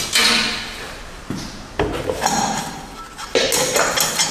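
Metal clanks and pings with a short ring after each as rusty quad front-suspension parts and a wheel rim are handled and worked on: one strike shortly after the start, another midway, then a quick run of clanks near the end.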